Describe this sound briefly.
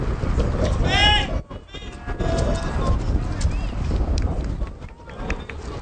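Voices shouting and calling out across an outdoor football pitch.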